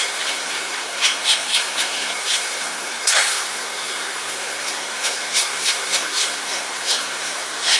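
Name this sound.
wood handling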